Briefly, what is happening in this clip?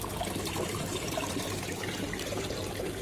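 Water trickling steadily, with a low steady hum underneath.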